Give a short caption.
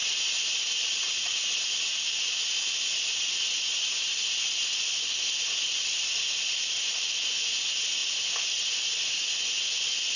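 Electric pressure cooker venting steam through its release valve in a quick pressure release after cooking, a steady high-pitched hiss.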